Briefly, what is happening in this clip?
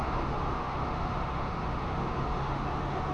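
Yamaha NMAX scooter under way at road speed: steady wind rush on the microphone with the scooter's single-cylinder engine running underneath.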